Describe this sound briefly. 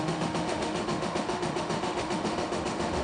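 CNY E960 computerized embroidery machine stitching an embroidery pattern, running steadily with a fast, even rhythm of needle strokes.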